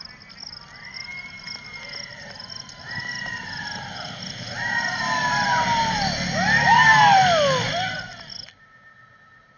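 Several overlapping sirens wailing, rising and falling and growing louder over a low rumble, with a steady high chirring of crickets behind; it all cuts off suddenly near the end, leaving quiet room tone.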